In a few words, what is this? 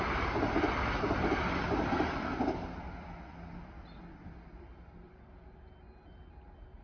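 train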